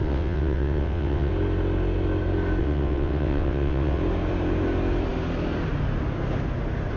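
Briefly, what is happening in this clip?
Honda PCX 125 scooter's single-cylinder engine running on the move, heard from the rider's seat.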